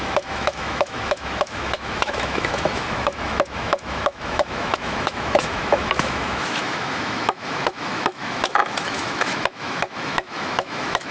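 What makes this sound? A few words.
wood batoning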